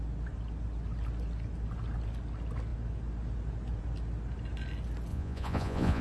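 Dog falling into a swimming pool with a loud splash about five and a half seconds in, over a steady low background hum.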